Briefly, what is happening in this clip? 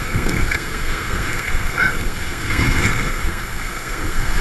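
Water sloshing and splashing around a person's legs as they wade through shallow lake water hauling a seine net.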